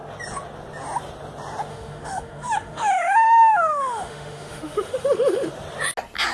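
Beagle puppy howling: a few short yips, then one long howl that rises and falls in pitch, the loudest sound, and a short wavering call trailing off after it.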